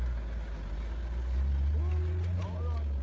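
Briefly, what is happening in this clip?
Outdoor phone recording: a steady low rumble throughout.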